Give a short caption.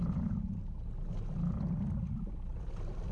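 Small outboard boat under way, with wind buffeting the microphone.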